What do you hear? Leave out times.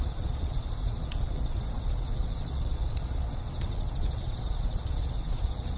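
Outdoor ambience: insects trilling steadily and high, over a low steady rumble, with a dozen or so sharp pops scattered throughout.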